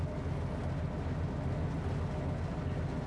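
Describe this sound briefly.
Steady low rumble of a ship's diesel engine droning at constant speed, with a faint even hum above it and no change throughout.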